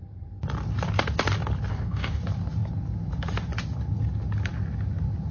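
Ball rattling and clicking around the track of a circular plastic cat track toy as kittens bat at it, with irregular sharp knocks over a low rumble. It starts about half a second in and cuts off abruptly shortly before the end.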